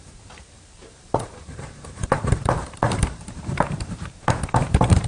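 Writing on a board: after a quiet first second or so, a run of irregular sharp taps and clicks, growing more frequent and louder toward the end.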